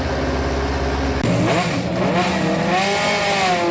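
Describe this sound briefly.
Life F35's 3.5-litre W12 Formula One engine, with three banks of four cylinders, running and being revved repeatedly. Its pitch rises and falls over a steady low rumble.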